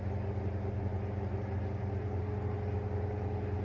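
Steady low hum from a running motor or appliance, holding one even pitch.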